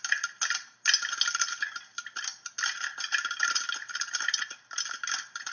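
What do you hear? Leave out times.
Popcorn popping in a metal stovetop crank popper: dense, rapid, overlapping pops with kernels rattling in the pot. It starts suddenly and has a few brief lulls.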